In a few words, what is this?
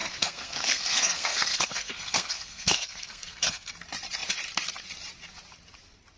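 digging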